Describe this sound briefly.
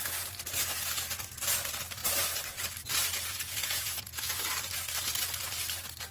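Aluminium foil, doubled over, crinkling and crackling as hands fold and crimp it around a joint of beef: a continuous rustle that swells and dips with each fold.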